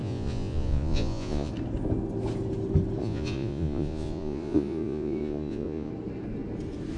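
Steady hum of a fishing boat's electric motor, with a few knocks and clicks from the boat and tackle.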